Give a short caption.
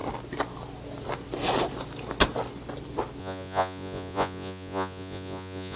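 Close-miked chewing of a mouthful of gwamegi, half-dried fish, in a leafy wrap: wet mouth smacks and clicks.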